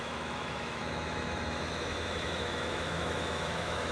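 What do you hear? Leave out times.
Kubota M6040 tractor's diesel engine running steadily under load while its rear rotary tiller churns wet paddy mud.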